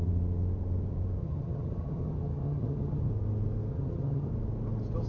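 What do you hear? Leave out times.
Inside the cabin of a 2015 Volkswagen Mk7 GTI cruising at night: a steady low drone from its 2.0-litre turbocharged four-cylinder engine, mixed with road and tyre noise.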